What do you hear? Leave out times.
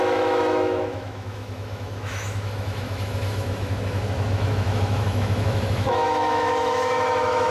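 Canadian National freight train led by a GE ET44AC and an EMD SD70M-2 approaching and passing: the diesel engines and the rolling wheels build to a loud, steady rumble.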